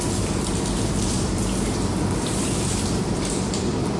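Tap water running and splashing onto hands being washed at a sink.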